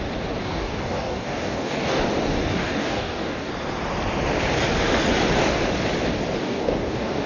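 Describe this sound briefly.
Ocean surf breaking on a sandy beach, a steady wash that swells louder several times as waves come in, with wind rumbling on the microphone.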